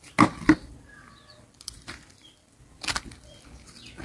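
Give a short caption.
A plastic carrier bag crinkling and rustling, with footsteps crunching on dry leaves and gravel, in short irregular bursts.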